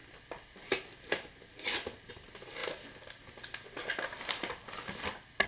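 Packaging of a boxed action figure being handled and opened: irregular crinkling and rustling with scattered sharp taps and clicks.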